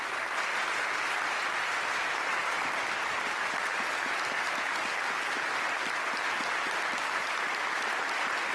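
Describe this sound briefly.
A large audience applauding.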